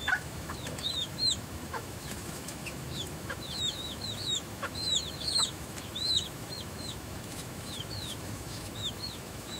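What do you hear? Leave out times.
Chicks peeping over and over in short, high calls, with a few lower clucks from the broody mother hen leading them.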